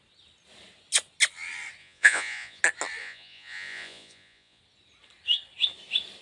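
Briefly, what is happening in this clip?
Birds calling and chirping.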